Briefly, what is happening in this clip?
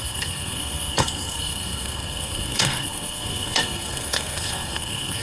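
A shovel digging into hard ground.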